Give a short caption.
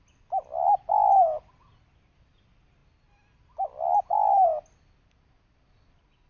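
Spotted dove cooing.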